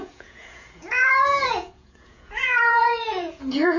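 Wet cat meowing loudly in protest at being bathed in a bathtub. Two long drawn-out meows, each rising then falling in pitch, and a third beginning near the end.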